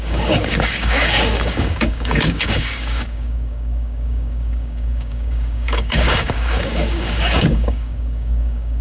Sound effects > Vehicles
Seat belt being buckled and unbuckled in a Jeep Wrangler Sahara.
interior, automobile, auto, car, metal, vehicle, seat-belt